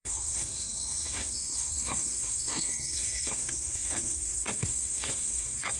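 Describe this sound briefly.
Steady, high-pitched chorus of summer insects.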